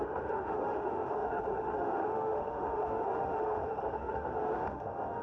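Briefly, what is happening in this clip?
Side-by-side UTV's engine and drivetrain running steadily under way on a dirt trail, the pitch rising and falling gently with the throttle.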